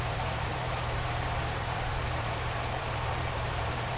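Steady low hum with an even hiss over it, the background noise picked up by a narration microphone at a computer.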